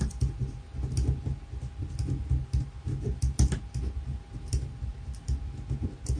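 Marker pen writing on paper: faint, irregular scratches and light clicks of the pen tip against the page, over low rubbing and knocking of the hand moving on the paper and desk.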